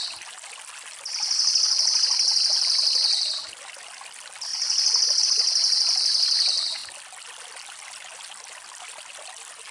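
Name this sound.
songbird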